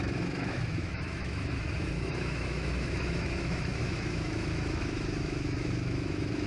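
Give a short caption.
Quad (ATV) engine running steadily at low speed while the quad is ridden.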